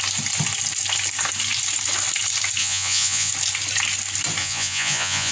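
Breadcrumb-coated chicken fillets deep-frying in hot oil in a pan: a steady sizzle full of small crackles.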